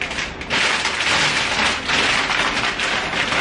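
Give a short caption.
Crumpled white wrapping crackling and rustling as it is pulled off a glass vase by hand.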